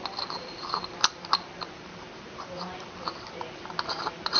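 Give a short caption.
Irregular small metallic clicks and scrapes as a brass jet is threaded by hand into the bottom of a Tecumseh snowblower carburetor's aluminium float bowl, with the carburetor body shifting in the fingers.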